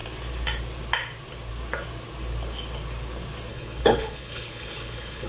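Wooden spoon stirring minced meat (keema) as it sizzles in a non-stick pan, with dried red chillies being scraped off a plate into it. A few sharp knocks of the spoon on the pan or plate, the loudest about three and a half seconds in, over a steady low hum.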